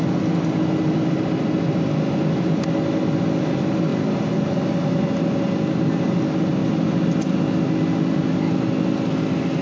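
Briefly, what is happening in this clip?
Boeing 747 jet engines heard from inside the cabin during the climb after takeoff: a steady roar with a low hum and a higher tone that drifts slowly down.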